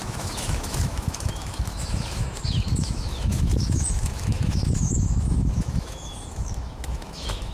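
Irregular low thuds and rumble, loudest about three and a half to five and a half seconds in, with faint high chirps of small birds around the middle.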